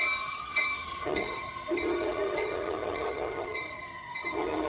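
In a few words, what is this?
train horn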